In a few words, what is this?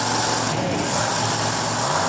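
monster truck engine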